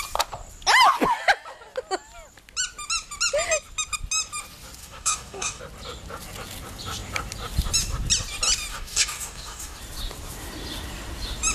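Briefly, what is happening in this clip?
Borzoi dogs whining and giving short yips.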